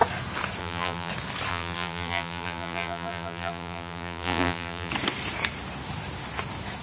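A flock of chickens making scattered short clucks while crowding and scuffling for banana pieces, with small taps and rustles among them.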